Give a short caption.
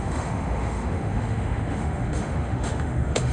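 Steady outdoor rumble of distant road traffic, with a few faint scattered ticks.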